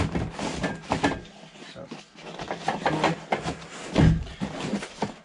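A long cardboard box being handled and opened: scraping and rustling of cardboard with short knocks, and one loud thump about four seconds in.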